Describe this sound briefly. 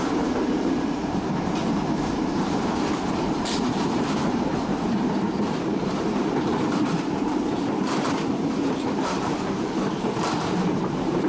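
Tram running along the track, heard from inside the car: a loud, steady rumble of wheels on rail, broken by a handful of sharp clicks over the rail joints.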